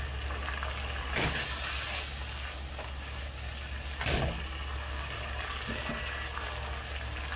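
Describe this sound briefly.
Ground-pork meat miso sauce simmering and sizzling in a wok, with a few sharp clicks against the pan.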